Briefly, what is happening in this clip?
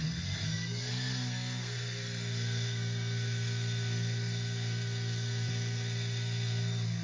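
998cc five-port A-series four-cylinder engine with an AMR500 supercharger, running on an engine dynamometer.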